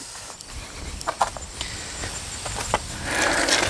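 Footsteps and handheld-camera handling noise as someone walks on pavement, with a few sharp clicks. A short rustling comes near the end.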